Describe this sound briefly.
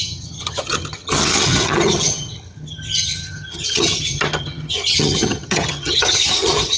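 Irregular clattering, knocking and scraping as a CRT television's chassis circuit board and cabinet parts are handled and pulled apart by hand.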